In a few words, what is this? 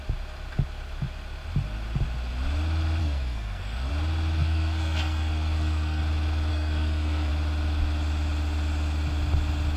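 wheel loader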